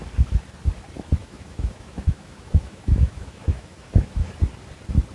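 Pen writing on a notebook page, heard as faint, irregular low thumps from the strokes, a few a second.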